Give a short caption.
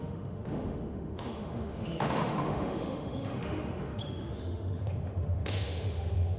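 Badminton racket strings striking a shuttlecock during a doubles rally: sharp cracks at irregular intervals, echoing in a large hall, with voices underneath.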